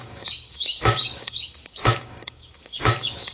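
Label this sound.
countdown timer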